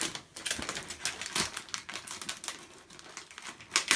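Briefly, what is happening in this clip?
Shiny metallic Christmas wrapping paper being torn off a present and crinkled in the hands, a dense run of crackling rustles.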